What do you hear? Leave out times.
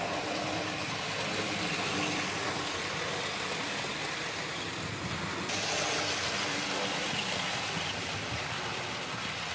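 Hornby 00 gauge model trains running on the layout's track.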